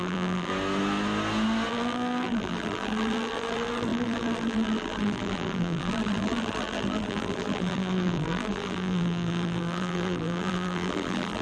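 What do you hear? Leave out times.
Racing car's engine heard from inside the cockpit under hard driving.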